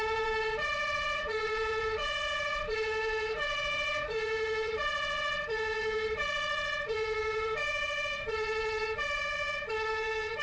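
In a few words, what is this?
siren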